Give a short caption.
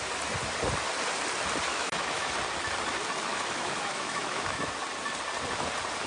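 Heavy rain falling steadily, an even, dense hiss of downpour.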